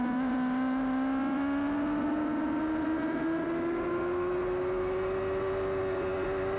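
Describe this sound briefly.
2012 Yamaha R6's 600 cc inline-four engine running hard under racing load.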